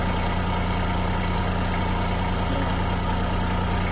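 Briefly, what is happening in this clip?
Compact tractor engine idling steadily, a constant low hum.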